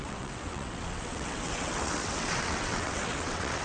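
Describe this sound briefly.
A big ocean wave breaking over the rocks and surging across them as foaming whitewater: a loud, steady rush of surf, with deep rumble from the water washing over the microphone.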